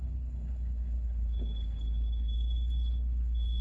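Car engine running at idle as the car creeps forward at walking pace, a steady low rumble heard from inside the cabin. A thin high whine comes in about halfway through and again near the end.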